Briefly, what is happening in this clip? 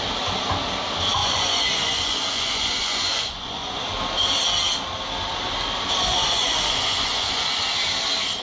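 Marble being worked by hand with a metal tool.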